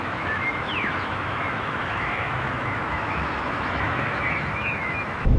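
Outdoor ambience of a steady background hiss with small birds chirping, including one quick falling whistle about half a second in. Near the end it cuts to a quieter background with a low hum.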